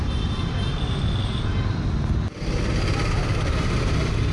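Steady roadside traffic noise with a dense low rumble, dipping briefly about two and a half seconds in.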